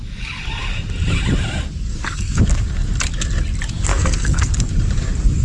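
A small bass being reeled in on a spinning reel and thrashing at the water's surface beside the kayak. Scattered short, sharp splashes start about one and a half seconds in, over a steady low rumble.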